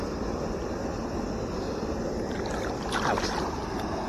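Steady rush of river current below a low dam, with water sloshing around a channel catfish held by the tail at the surface as it is let go.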